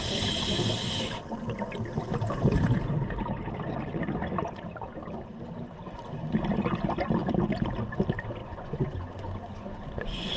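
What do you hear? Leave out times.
Scuba diver breathing through a regulator underwater.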